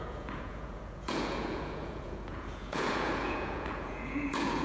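Tennis rally on an indoor court: three sharp pops of racquet strings hitting the ball, about a second and a half apart, each echoing briefly in the hall.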